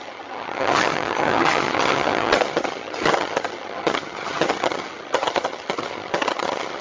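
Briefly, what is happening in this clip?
Fireworks display: aerial shells bursting overhead, many sharp bangs in quick, irregular succession with a steady hiss between them.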